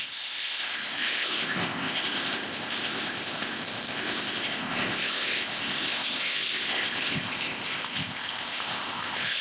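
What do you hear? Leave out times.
A cloth being hand-washed in a plastic basin of soapy water: wet squelching and sloshing as it is kneaded and squeezed, and water streaming back into the basin as the cloth is lifted.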